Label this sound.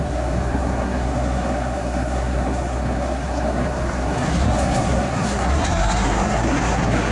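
crane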